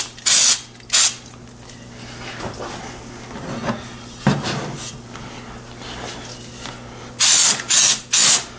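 Aerosol brake cleaner sprayed in short hissing bursts onto a new brake rotor to wash off its anti-rust oil: three quick bursts at the start, a quieter stretch with a light knock in the middle, then about six rapid bursts near the end.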